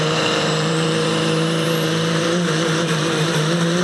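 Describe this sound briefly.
Pro stock Dodge Ram diesel pickup pulling a sled at full throttle.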